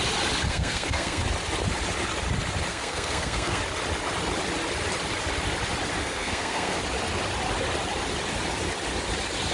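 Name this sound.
rushing noise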